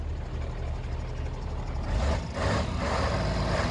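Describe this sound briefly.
Mercedes-Benz 1628 truck's V8 diesel engine idling with a steady low, even beat.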